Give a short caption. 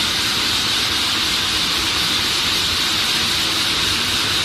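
Circular tumbler screen (vibrating sieve machine) running with a loud, steady hiss and a low hum underneath, as wet strips of material are shaken across its mesh.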